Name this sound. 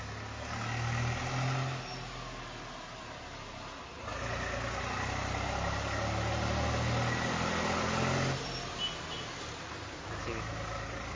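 engine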